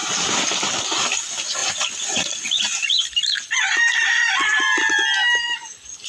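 A rooster crowing once, one long call about four seconds in that stops near six seconds.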